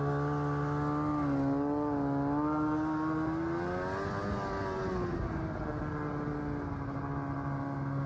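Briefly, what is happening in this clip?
Snowmobile engine running under throttle, its pitch climbing and easing as the rider speeds up and backs off.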